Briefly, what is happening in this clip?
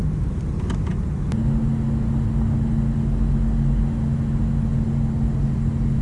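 Steady low rumble.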